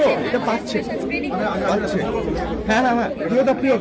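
Several people talking at once, their voices overlapping in a loud chatter.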